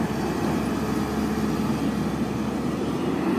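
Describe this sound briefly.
Caterpillar 320D hydraulic excavator working close up: its diesel engine runs steadily under load as the machine digs.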